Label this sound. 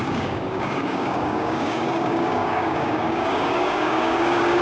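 race car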